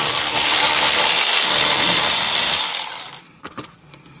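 A ratchet with a 12 mm socket running out one of the bolts that hold the under-engine dust shield: a steady, noisy ratcheting for about three seconds that stops abruptly.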